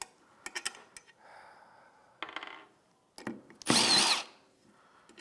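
Cordless power driver spinning a bolt in the stripped threads of an aluminum engine case: a short burst about two seconds in and a louder, longer burst around three and a half seconds in, its motor pitch rising and falling. Sharp metallic clicks of the bolt and socket come at the start and near the end.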